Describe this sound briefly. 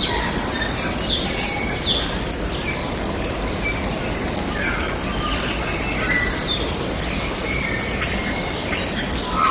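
A chorus of many wild songbirds singing and calling in dense bush.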